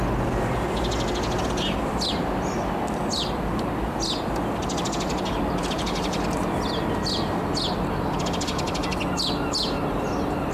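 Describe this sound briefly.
Comco Ikarus C-42 FB100 microlight's four-cylinder Rotax engine and propeller droning steadily overhead. Many short, high bird chirps sound over it throughout.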